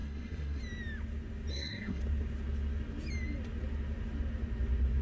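Kittens mewing: four or so short, high-pitched mews spread over a few seconds, over a steady low hum.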